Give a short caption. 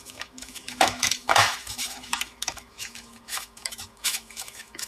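A small precision screwdriver turns screws into the plastic palm rest of a Lenovo ThinkPad T420 laptop, in stretches of fine, rapid ticking.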